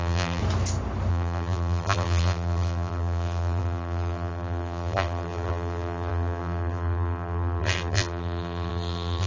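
Scattered metallic clicks and clacks as a folding camping gas stove's legs and pot supports are opened out and set down, with two quick sharp clicks near the end as the burner is lit and a faint steady high tone from the burner starting just after, over a steady low rumble.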